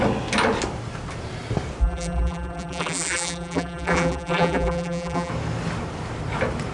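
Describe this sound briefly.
Scattered clicks and clinks of a hand tool on the copper tubing of an old evaporator coil as its TXV is worked off.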